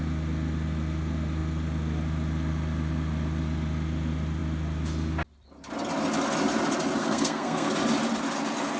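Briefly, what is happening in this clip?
Electric hydraulic pump of a scissor-lift car repair jig running with a steady hum while raising the vehicle.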